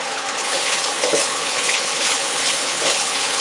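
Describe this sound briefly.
Sauce and vegetables sizzling in a non-stick frying pan as a spatula stirs fried baby corn through them, with a few knocks of the spatula against the pan.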